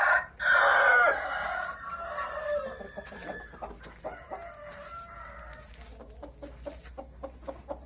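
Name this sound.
rooster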